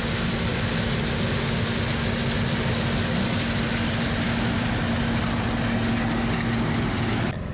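John Deere combine running under load as its corn head takes in and harvests standing corn stalks: a loud, steady mechanical din with a constant hum, stopping abruptly near the end.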